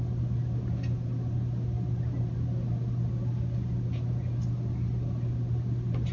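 Steady low room hum, with a few faint, short strokes of a dry-erase marker on a whiteboard.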